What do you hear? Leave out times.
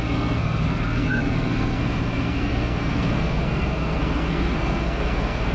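Motor vehicle engine running steadily, a loud continuous low drone.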